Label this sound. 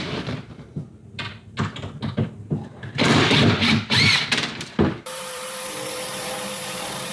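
power tool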